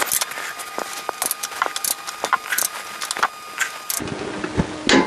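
Ratchet torque wrench being worked on an engine mounting bolt: irregular metallic clicking and clinking of the ratchet for about four seconds, then one louder single click near the end.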